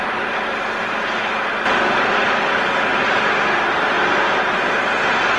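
Steam locomotive working, heard as a steady loud rushing noise without a clear beat, with an abrupt jump in level about one and a half seconds in.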